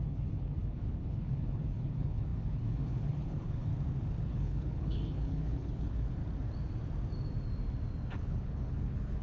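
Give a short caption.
Outdoor city street ambience: a steady low rumble of road traffic.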